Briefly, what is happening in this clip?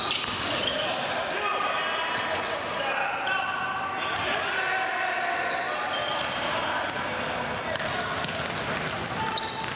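Indoor basketball game on a hardwood gym floor: a basketball dribbled and bounced, sneakers squeaking in many short squeals, and players calling out, all echoing in the large gym.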